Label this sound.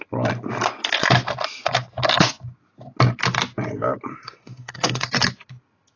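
metal parts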